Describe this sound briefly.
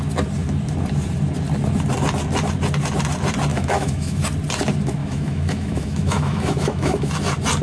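Origami paper being folded and creased by hand: irregular small crackles, taps and rustles of paper, over a steady low hum.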